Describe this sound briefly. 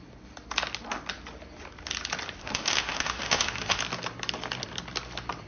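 Clear plastic dog-treat bag crinkling as it is handled and a dog pushes its nose into it: a few short bursts early.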